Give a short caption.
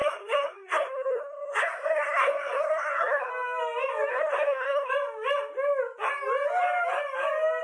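Two Siberian huskies howling together in long, rising and falling howls that overlap, set off by a mobile phone's ringtone.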